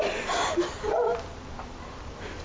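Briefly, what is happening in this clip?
Indistinct talking voices of several people.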